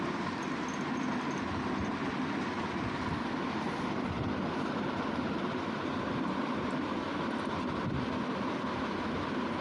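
Steady background noise with a low rumble and a faint continuous hum, unchanging throughout.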